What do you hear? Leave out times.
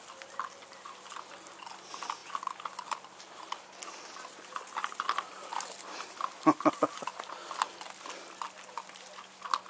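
Puppies eating dry kibble from steel bowls: many small irregular crunches and clicks.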